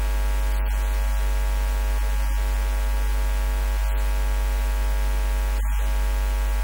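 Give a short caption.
Steady electrical mains hum: a low, unchanging buzz with many even overtones and nothing else.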